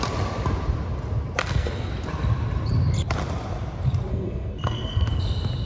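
Badminton rally: rackets striking the shuttlecock four times, about every one and a half seconds, with short high squeaks of shoes on the court floor between the hits.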